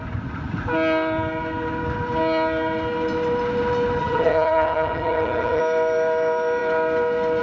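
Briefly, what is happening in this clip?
Burlington Northern GE C30-7 diesel locomotive sounding its multi-note air horn in a series of blasts.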